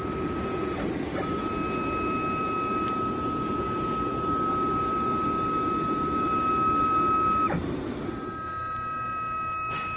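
Industrial machine running: a steady high-pitched whine over a rumbling mechanical noise. The rumble drops away about seven and a half seconds in while the whine carries on.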